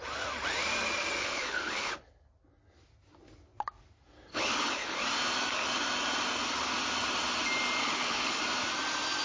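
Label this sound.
cordless drill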